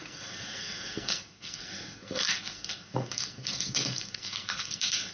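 Plastic snack packaging rustling and crinkling in the hands, in irregular bursts.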